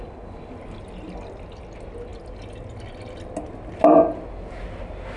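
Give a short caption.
Glass jars and plastic bottles being handled.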